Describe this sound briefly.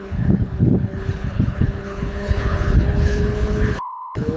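Snowmobile engines revving and running across a string of short clips.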